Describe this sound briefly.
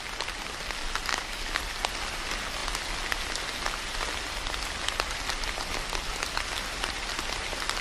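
Steady rain falling, an even hiss dotted with many separate drop ticks.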